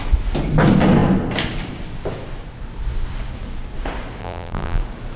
Elevator, Calea Victoriei 91
elevator, bucharest, exit to street